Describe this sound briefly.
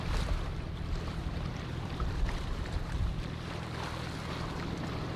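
Small motorboat running past through choppy water, its engine a steady low drone under the wash and splash of its wake, with wind buffeting the microphone.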